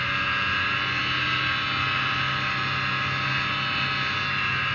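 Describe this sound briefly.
Snowmobile engine running steadily along a trail, its pitch drifting up and down with speed.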